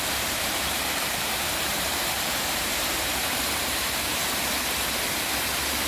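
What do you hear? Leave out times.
Shallow stream rushing over a rocky bed and around stepping stones: a steady, even wash of running water.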